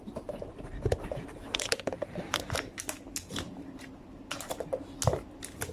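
Irregular clicks and taps of a KONG Gyro treat-dispensing toy being nosed and pawed by a dog, its hard plastic parts and the treats inside knocking, with a few dull thumps as the toy is pushed over the rug.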